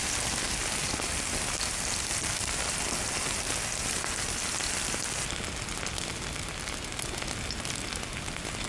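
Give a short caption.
Chunks of meat and red onion halves sizzling in hot fat in a black steel frying pan, a steady high hiss with scattered sharp pops.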